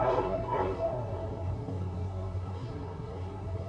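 Steady low hum of a model railroad show hall, broken about a quarter second in by a short two-part horn-like tone.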